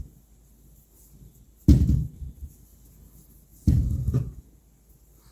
Sound effects > Objects / House appliances
FOODIngr-Samsung Galaxy Smartphone, CU Potato, Drop Nicholas Judy TDC
A potato dropping.
drop, foley, Phone-recording, potato